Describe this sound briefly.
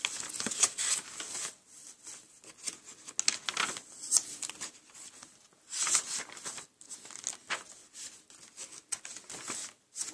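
Sketchbook pages turned by hand one after another: paper rustling and crackling in irregular swishes.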